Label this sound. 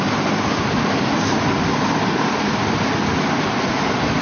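background noise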